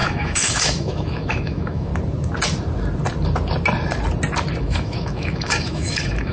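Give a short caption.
A person chewing a mouthful of noodles close to the microphone, quietly, with a few sharp clicks and smacks scattered through.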